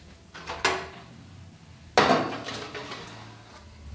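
Kitchen oven door being opened: a light click a little under a second in, then a louder clunk just after two seconds that dies away, followed by faint handling.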